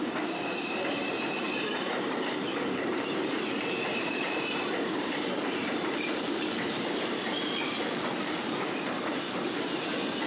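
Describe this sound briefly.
R142 subway train running along the station track: a steady, loud rumble of wheels on rail, with a high wheel squeal that comes and goes several times.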